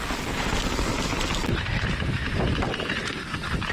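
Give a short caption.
Mountain bike riding over a dirt trail: tyres rolling on rough ground, with a constant stream of rattles and clacks from the chain and frame over bumps, and a steady low rumble of wind on the microphone.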